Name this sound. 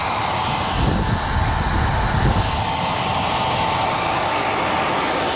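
router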